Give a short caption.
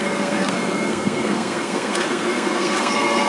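Aquaponics air blower running steadily, a continuous mechanical noise with a high steady whine.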